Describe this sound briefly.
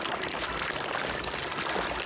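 A mass of large broodstock fish thrashing and splashing at the surface of a fish-farm tank in a feeding frenzy: continuous watery churning with many small slaps, the water described as boiling.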